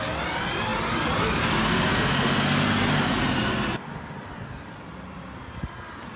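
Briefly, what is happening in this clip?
Autocar ACX garbage truck pulling away and accelerating.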